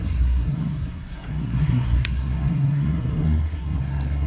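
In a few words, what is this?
car engine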